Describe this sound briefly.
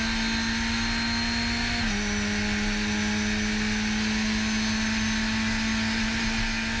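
Racing car engine at high revs, heard from inside the cockpit. Its note climbs slowly and steps down several times as gears are changed, over constant wind and road noise.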